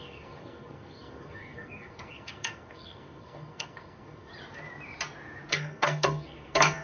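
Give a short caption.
Light metallic clicks and ticks, irregular.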